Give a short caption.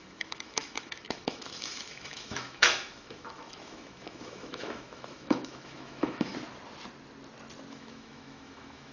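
Clear plastic shrink-wrap on a cardboard laptop box being slit with a box cutter and pulled off, crinkling and tearing, with scattered clicks and taps against the box.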